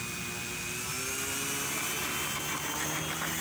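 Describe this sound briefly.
Brushless electric motor (2208, 1000kv) and propeller of a foam-board RC plane throttling up for its takeoff roll.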